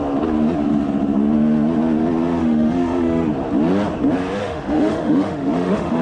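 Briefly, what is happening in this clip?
Yamaha YZ250 two-stroke dirt bike engine revving up and down without pause as it is ridden along a rough, rutted trail, with frequent knocks and clatter from the bike over bumps and roots.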